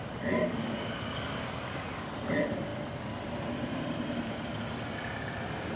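Engines of classic cars and pickup trucks running as they drive slowly past in a line, with two brief louder sounds about half a second in and about two and a half seconds in.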